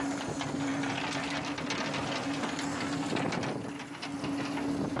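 Fishing boat machinery running with a steady, even hum over a constant rushing noise.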